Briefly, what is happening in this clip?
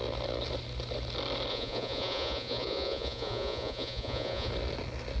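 Distorted, feedback-like noise from an iPhone 4s with a faulty audio IC chip on its logic board, played through an external speaker, over a steady low hum.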